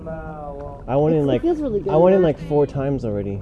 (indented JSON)
{
  "title": "Schlachtensee Berlin, Germany - lots of reasons",
  "date": "2013-07-24 22:05:00",
  "latitude": "52.44",
  "longitude": "13.22",
  "altitude": "37",
  "timezone": "Europe/Berlin"
}